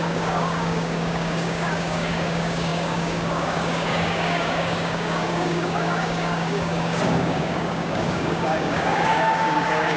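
Echoing indoor-pool ambience: a steady ventilation hum under crowd chatter. A springboard clacks at takeoff about seven seconds in, and a splash and louder voices follow a couple of seconds later.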